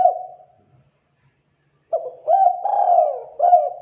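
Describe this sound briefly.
Spotted dove (tekukur) cooing.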